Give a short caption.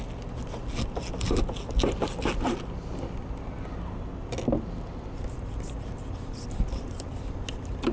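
Handling noises at a boat's fillet table.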